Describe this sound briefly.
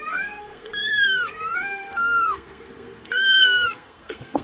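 Young kittens meowing over and over: a string of short, high-pitched mews from several kittens, each rising and falling in pitch.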